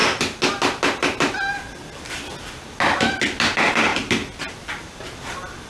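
Rapid light tapping, about five taps a second, as a felt-lined glass run channel is tapped and snapped into the groove of a bus window frame, in two bursts with a pause between. A couple of short high squeaks come in between the taps.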